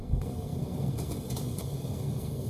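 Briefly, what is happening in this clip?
Shrimp and meat skewers sizzling over a charcoal grill, a steady rain-like hiss over a low rumble.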